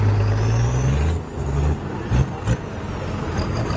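Diesel tractor engine running, its note dropping about one and a half seconds in, with a high whine rising over the first second and a half. Two sharp knocks come a little past the middle.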